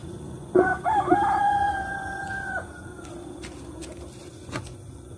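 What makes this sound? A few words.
rooster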